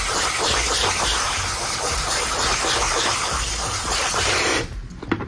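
Water running from a salon shampoo-bowl hose sprayer into a soapy basin, a steady hiss that cuts off suddenly about four and a half seconds in.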